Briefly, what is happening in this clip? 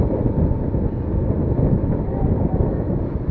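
Wind buffeting the microphone, mixed with engine and road noise, on a motorcycle being ridden along a street.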